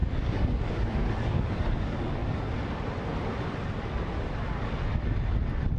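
Wind buffeting the microphone over Lake Superior surf, waves breaking and washing up the sand beach in a steady, heavy rush.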